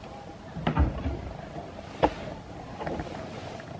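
Kitchen cabinet doors being opened: a few soft clicks and knocks, the sharpest about two seconds in.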